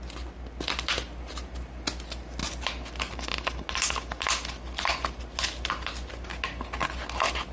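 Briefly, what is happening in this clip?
Pokémon card packaging, a cardboard-backed plastic blister pack, being torn open and crinkled by hand in irregular bursts, with quieter stretches between and a few sharp clicks.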